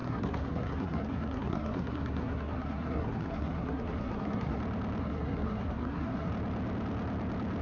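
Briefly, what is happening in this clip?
Tractor engine running steadily, heard from the operator's seat, with a fast, even low pulse.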